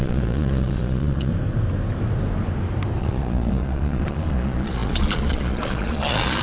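Steady low rumble of wind buffeting the microphone, with a few light knocks and a brief hissing rush about six seconds in.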